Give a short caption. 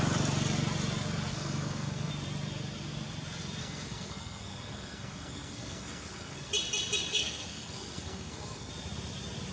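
Motor vehicles passing on a nearby road over a low engine hum.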